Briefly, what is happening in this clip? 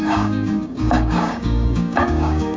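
Chef's knife slicing chili peppers on a wooden cutting board.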